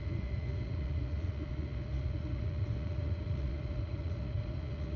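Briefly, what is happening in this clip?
Apheresis machine (blood cell separator) running during stem cell collection: a steady low hum and drone.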